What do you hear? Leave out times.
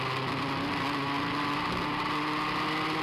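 Restricted Rotax Max 125cc single-cylinder two-stroke kart engine at racing speed, heard from on board the kart. Its pitch climbs and drops repeatedly as the kart accelerates and slows through the corners.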